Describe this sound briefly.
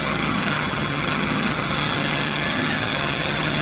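Small engine of a Mametora MC 185 SB two-wheeled walk-behind tractor running steadily while it pulls a reversible plough through garden soil.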